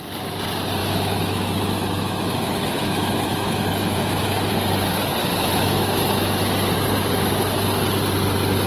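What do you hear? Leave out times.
Kubota DC-70 crawler combine harvester running under load as it harvests rice, its engine and threshing machinery giving a steady, loud drone.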